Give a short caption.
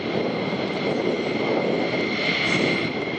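F-15 fighter jets' twin turbofan engines at taxi power: a steady, high-pitched jet whine over a continuous rushing noise.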